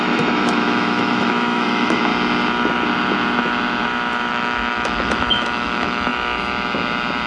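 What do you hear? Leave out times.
A steady electric hum made of many held tones, fading slowly, with a few faint clicks.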